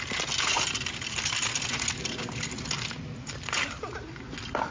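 Kick scooter's small wheels rolling over wet asphalt, a steady rough rushing that fades after about three seconds, then one sharp clack near the end.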